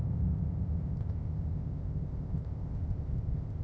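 A few faint clicks of side cutters squeezing a crimp sleeve onto a tail-wheel steering cable, over a steady low background hum.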